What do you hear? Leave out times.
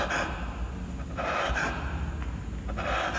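A man breathing heavily close to the phone microphone.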